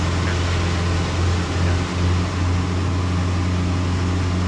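Super Decathlon's four-cylinder Lycoming engine and propeller droning steadily in level flight, heard from inside the cockpit.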